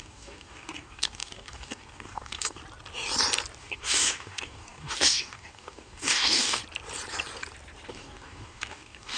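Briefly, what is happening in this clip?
People eating jjajang tteokbokki: chewing mouthfuls of rice cakes in black-bean sauce.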